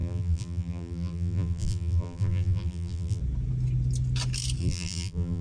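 Low, steady engine hum of a river motor cruiser passing by, with scattered faint clicks and a short flurry of high ticks; the sound cuts off abruptly near the end.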